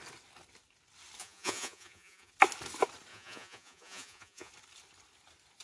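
Rustling leaves and crackling, tearing roots as a Korean angelica (danggui) plant is pulled from moist forest soil by hand, in several short bursts as the root gives way.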